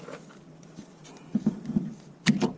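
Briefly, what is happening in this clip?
Hand tin snips cutting away the plastic mount of a factory Toyota Prius door speaker.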